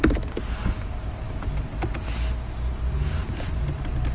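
A few scattered computer keyboard keystrokes over a steady low hum.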